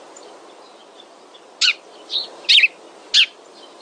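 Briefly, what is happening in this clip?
A flock of Eurasian tree sparrows chirping.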